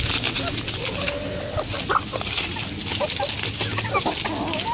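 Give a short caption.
A flock of Hmong mixed-breed chickens clucking in short scattered calls while they peck at lettuce leaves, with many quick sharp clicks of beaks snatching and tearing the leaves.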